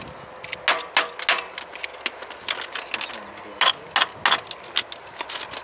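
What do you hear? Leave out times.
Sharp knocks in irregular runs as a bamboo train's slatted wooden frame is worked by hand and fitted onto its axles.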